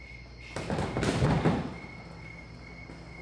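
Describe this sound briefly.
Boxing gloves punching a freestanding punching bag in three quick combinations.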